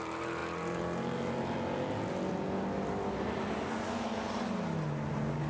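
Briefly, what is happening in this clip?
Ford Mustang 5.0-litre V8 engines at a drag strip: cars accelerating down the track and passing.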